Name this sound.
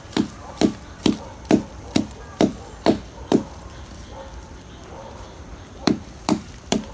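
wood chopping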